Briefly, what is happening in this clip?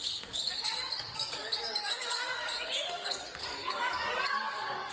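Basketball game play in a large sports hall: a basketball bouncing on the wooden court, with indistinct voices calling out and echoing in the hall.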